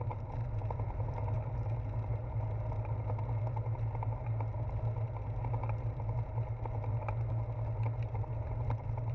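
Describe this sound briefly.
Steady low rumble from a handlebar-mounted GoPro Hero 4 in its housing as a bicycle rolls over wet pavement, made up of road vibration and wind noise.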